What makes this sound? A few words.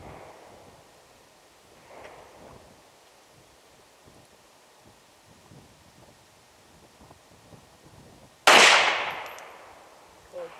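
gunshot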